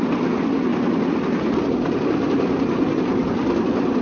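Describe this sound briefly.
Bamboo train (norry) travelling along the rails at speed: its small petrol engine running steadily under the noise of the wheels on the track. Loud and unbroken.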